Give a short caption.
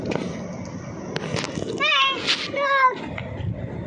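A young child's voice.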